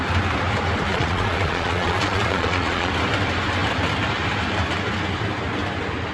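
Model train of coaches running along the layout's track: a steady rolling rattle of wheels on rails over a low hum, easing off slightly near the end as the train runs into the tunnel.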